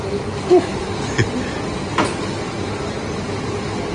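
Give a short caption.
Draught beer pouring from a bar tap into a plastic cup over a steady low hum, with a few sharp knocks.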